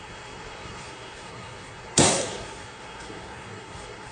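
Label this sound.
gunshot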